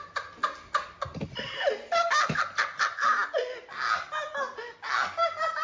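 Several people laughing hard in repeated bursts, with the odd spoken word among the laughter.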